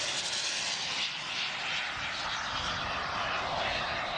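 Large-scale radio-controlled model aircraft engine running, a steady propeller drone that swells twice.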